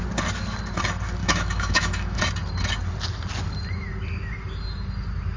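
Metal digging blade chopping and scraping into forest soil and leaf litter, about two strokes a second, stopping about three and a half seconds in; a bird chirps after the digging stops.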